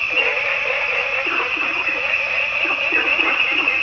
蓮花池藥用植物標本園, 五城村 Yuchih Township - Dogs barking and Frogs chirping
Dogs barking, Frogs chirping
Zoom H2n MS+ XY
Yuchi Township, 華龍巷43號, 3 May